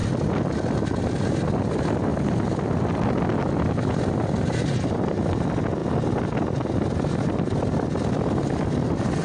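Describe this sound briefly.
Motorcycle riding along at steady speed: a continuous low engine and road rumble mixed with wind rushing over the microphone.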